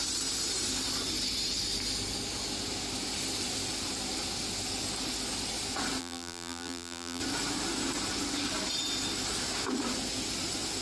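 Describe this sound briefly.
QTJ4-25D automatic concrete block making machine running.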